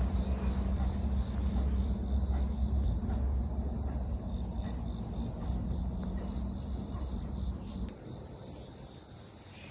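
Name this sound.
insects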